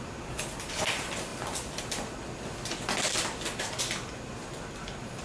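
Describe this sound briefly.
Paper sheets and a thin silvery reflective sheet being handled, peeled and pressed flat on a table: irregular rustling and crinkling in short crackles.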